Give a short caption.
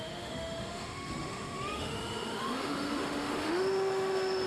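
Electric motor of a radio-controlled model aircraft whining.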